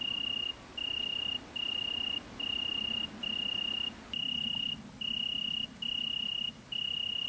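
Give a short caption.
An insect singing at night.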